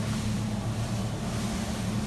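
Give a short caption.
Fishing charter boat's engine running steadily under way at speed, a loud low drone, over the rush of the wake and spray, with wind on the microphone.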